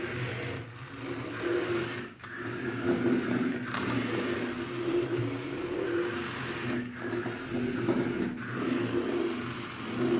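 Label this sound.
DC gear motor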